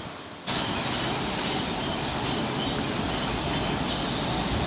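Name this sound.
train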